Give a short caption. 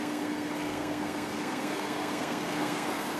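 Steady machine hum on one pitch.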